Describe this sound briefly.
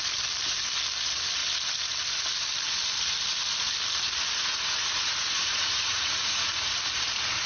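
Wet raw chicken pieces frying in hot oil in an aluminium wok.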